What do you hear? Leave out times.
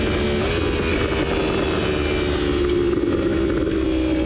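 Yamaha R1M superbike's crossplane inline-four engine ridden hard on track. The revs climb and fall again and again, with quick drops in pitch between rises as it shifts through the gears and slows for corners.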